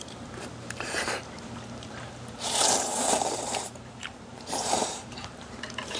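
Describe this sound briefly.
Noodles slurped in three pulls.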